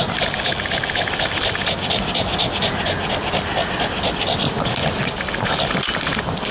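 A long-haired dog panting rapidly in quick, even breaths. A few light clicks come near the end, the sharpest about five and a half seconds in.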